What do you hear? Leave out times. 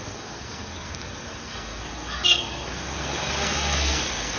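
Wind and road-traffic noise heard from a bicycle-mounted camera.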